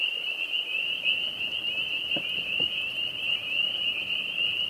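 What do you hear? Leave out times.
Dense chorus of many small frogs calling at once, a continuous high-pitched din with no gaps.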